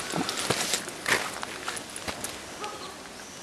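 Footsteps going down a steep dirt and rock trail: irregular scuffs and knocks, strongest in the first second and a half and then fading.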